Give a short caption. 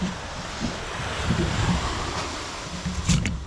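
Surf washing on the beach under a steady hiss, with wind buffeting the microphone in irregular low rumbles.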